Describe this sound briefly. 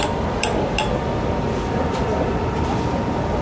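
A metal spoon clinking lightly against a stainless saucepan and a small ceramic cup while thick sauce is ladled out.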